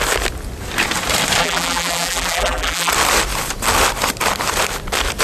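Sheets of newspaper being crumpled and pushed by hand into the gap between two logs as fire tinder, crinkling in several bursts with brief pauses.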